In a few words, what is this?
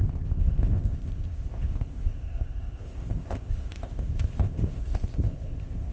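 car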